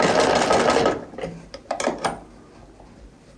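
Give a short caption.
Hand-operated sewing machine cranked in three short runs of rapid, steady mechanical stitching.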